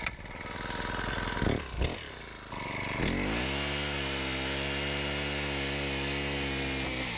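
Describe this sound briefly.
Powered ice auger drilling a hole through lake ice.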